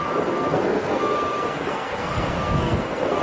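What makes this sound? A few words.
reversing alarm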